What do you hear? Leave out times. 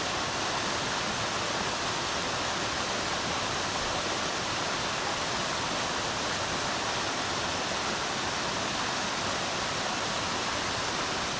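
River water rushing steadily, an even unbroken noise.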